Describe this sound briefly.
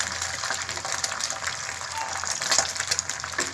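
Egg frying in hot oil in a pan, a steady crackling sizzle.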